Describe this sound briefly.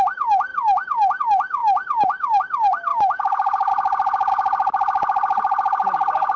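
Police car siren: a falling wail.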